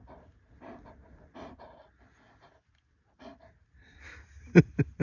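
German Shepherd panting softly and unevenly, mouth open. Near the end a few sharp, loud knocks or bumps cut in.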